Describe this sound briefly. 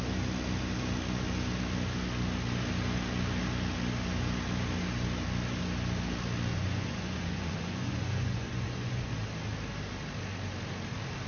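Cabin noise of a small propeller plane landing.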